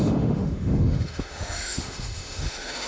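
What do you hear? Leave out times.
Small nitro engine of a CEN Genesis RC monster truck revving.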